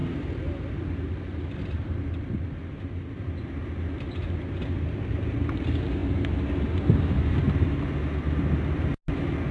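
Steady low rumble of road and engine noise inside a moving car's cabin, with a few faint light rattles. The sound drops out for a moment near the end.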